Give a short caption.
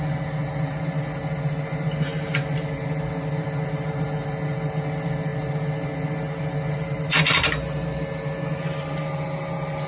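Exhaust blower motor running with a steady hum while air is drawn through the ducting. A few short sharp clicks break in.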